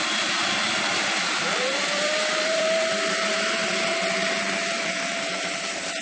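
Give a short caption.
A pack of small underbone (bebek) motorcycle engines revving hard at full throttle off a race start.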